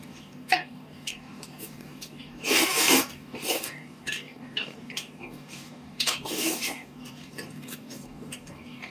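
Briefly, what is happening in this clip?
People eating with chopsticks: small clicks of chopsticks against plates and bowls.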